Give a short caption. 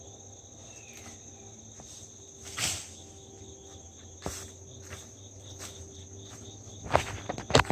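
A steady high chorus of crickets, with irregular crunches of footsteps in dry leaf litter.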